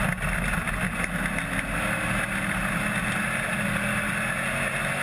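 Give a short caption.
AMCA speedway race car's engine, recorded onboard in the cockpit, running hard throughout, its pitch rising and falling again and again as the car laps the dirt oval.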